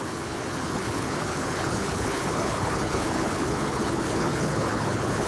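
Water cannon spraying: a steady rushing hiss of water that starts suddenly and holds.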